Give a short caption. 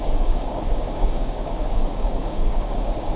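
Steady background hiss with a constant low hum.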